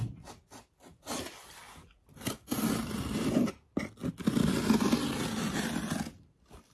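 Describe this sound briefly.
Box cutter blade slitting the packing tape and cardboard seam of a shipping box.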